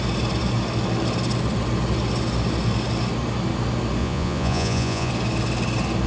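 Wood lathe running with a steady low hum while a turning tool cuts a spinning African Blackwood blank, giving an even scraping noise of the cut that comes and goes slightly.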